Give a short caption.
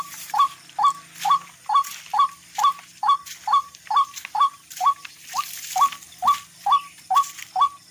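A bird-like call.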